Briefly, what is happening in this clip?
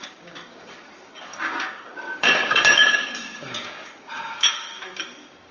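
Metal clanks of a loaded barbell and its iron weight plates being handled in a rack: several separate strikes.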